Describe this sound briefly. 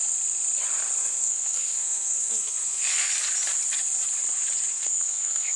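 Steady, high-pitched insect chorus, one unbroken drone, with scattered faint clicks and rustles.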